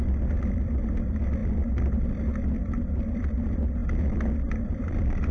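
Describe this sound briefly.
Wind rumbling on a bicycle-mounted action camera's microphone while riding: a steady, loud, deep buffeting with no letup.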